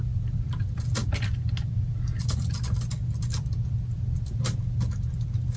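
Light, irregular plastic clicks and clacks from a brick-built roller coaster model being worked by hand, some in quick little clusters, over a faint steady low hum.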